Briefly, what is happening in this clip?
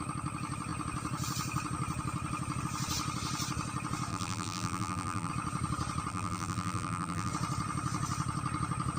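An engine running steadily with a fast, even pulse, slowly growing louder over the whole stretch, as if drawing nearer.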